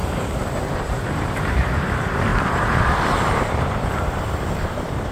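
Car driving slowly along a street: steady road and engine noise with a deep rumble, swelling into a louder rush for a couple of seconds around the middle.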